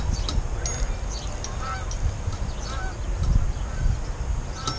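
A goose honking several times in short calls, with small birds chirping high above and wind rumbling on the microphone.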